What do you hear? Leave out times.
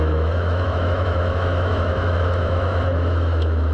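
Dirt-track race car engine heard from inside the cockpit, running continuously under load. Its pitch rises and falls several times as the car is driven around the track.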